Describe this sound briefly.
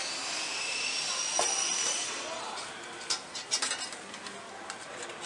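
A metal spoon clinking and scraping in a stainless-steel tray of dorayaki filling.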